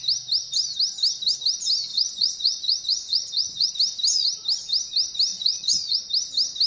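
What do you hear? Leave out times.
Oriental white-eye (pleci) singing a long, fast canary-style trill ('nembak'), an even run of quick, high notes.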